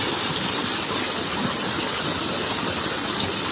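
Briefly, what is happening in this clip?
Steady rush of water gushing from a tube-well's irrigation pipe and splashing into an earthen field channel as the field is flooded.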